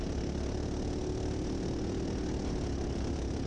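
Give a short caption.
Racing go-kart's single-cylinder Predator engine running hard under the onboard camera, its note dipping and rising slightly as the revs change around the track.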